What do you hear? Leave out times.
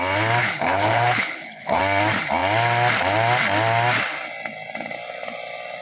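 Small petrol engine of a Cantas motorized oil palm pole cutter running.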